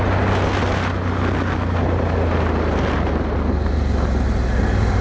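Can-Am Outlander 1000's V-twin engine running steadily under way, its low drone rising slightly about three and a half seconds in, with wind buffeting the microphone.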